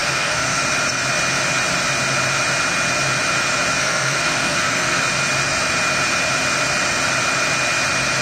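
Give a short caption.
Avid CNC router's spindle running with a steady high whine while a tapered carving bit cuts a pocket into a wood block.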